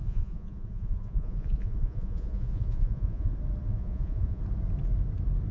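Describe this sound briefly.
Honda Brio hatchback's small four-cylinder petrol engine and tyres heard from inside the cabin as a steady low rumble, the car driving slowly in a low gear on an asphalt road.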